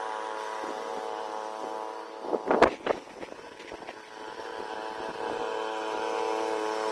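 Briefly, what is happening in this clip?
Riding lawn mower's engine running on a test run after its blades were sharpened and rebalanced, loud as it pulls away.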